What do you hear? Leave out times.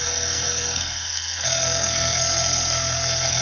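Milling machine running an end mill through a metal workpiece: a steady high whine.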